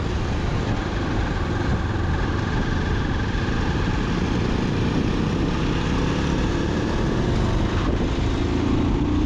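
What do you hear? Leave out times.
Motorcycle engine running steadily at cruising speed, heard from the rider's seat.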